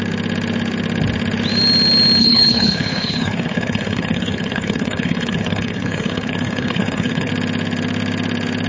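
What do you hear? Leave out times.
Wilesco D18 model steam engine running steadily under steam, its oscillating cylinder and flywheel making an even, fast mechanical hum.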